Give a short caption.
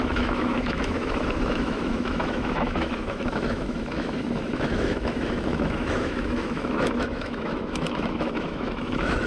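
Wind buffeting an action camera's microphone and knobby tyres rumbling over a dirt trail as a mountain bike rides along, under a steady low hum.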